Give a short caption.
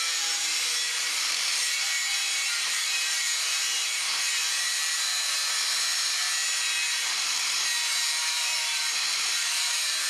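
Angle grinder with a cut-off disc cutting a curve through sheet metal, a steady loud grinding with a faint motor whine underneath that wavers slightly in pitch.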